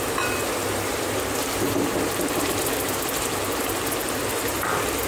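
Onions and garlic-ginger paste sizzling in hot oil in a steel pot: a steady frying hiss, with a couple of light clicks about half a second in and near the end.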